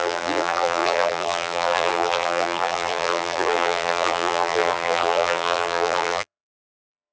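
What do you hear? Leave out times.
Running water of a small rocky stream.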